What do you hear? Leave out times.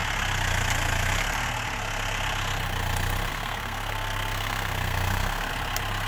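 Kubota M108S tractor's diesel engine running steadily at low revs.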